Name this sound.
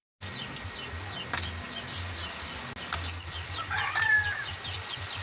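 bird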